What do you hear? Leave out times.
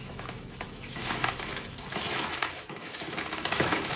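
Small gravel ballast poured slowly from a plastic bag through a paper funnel into a pond bottom drain's weight chamber.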